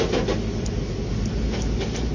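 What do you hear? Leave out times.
A vehicle engine running steadily at idle.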